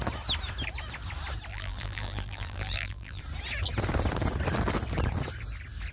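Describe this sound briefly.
Jungle bush quails calling.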